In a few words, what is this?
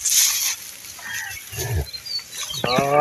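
cattle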